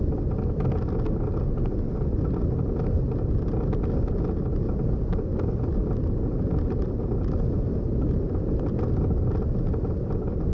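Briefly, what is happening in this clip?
Steady low rumble of a vehicle driving: engine and road noise at an even pace, with no change in speed.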